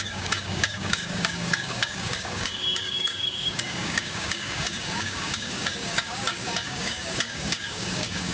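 Metal spatula repeatedly clacking and scraping on a flat griddle, about three strokes a second, as masala gravy is spread and chopped over an egg omelette that sizzles underneath.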